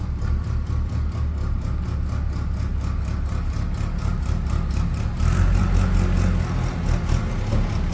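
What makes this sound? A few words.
engine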